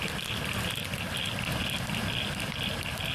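Large wood campfire burning, crackling with many sharp snaps and pops over a steady hiss, fading in at the start. A faint high chirp pulses about three times a second behind it.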